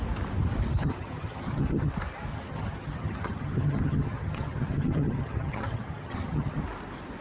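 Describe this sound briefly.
Wind buffeting the microphone in irregular low rumbling gusts, over faint steady outdoor hiss.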